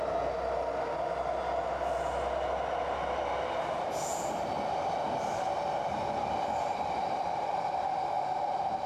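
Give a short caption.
Warsaw Metro train heard from inside the car running through the tunnel: the traction motors' whine rises in pitch as the train picks up speed, holds steady.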